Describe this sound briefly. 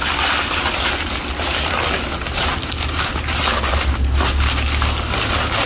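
Crumpled packing paper crinkling and rustling as it is unwrapped from around a large amethyst crystal, in irregular bursts.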